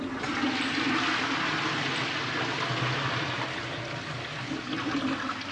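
A row of wall-hung urinals flushing: water from the overhead flush pipes rushes into the bowls with a steady hiss that starts suddenly and dies away near the end.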